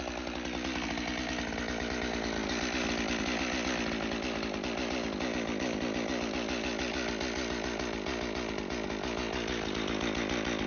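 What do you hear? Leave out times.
Stihl MS 201 T top-handle two-stroke chainsaw being pull-started: two runs of quick tugs on the starter cord.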